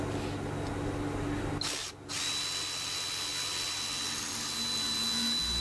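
Power tool motor running in two long runs with a short break about two seconds in; the second run carries a steady high whine.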